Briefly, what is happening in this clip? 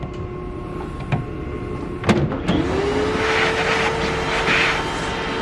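Haas Desktop Mill running with a steady machine hum.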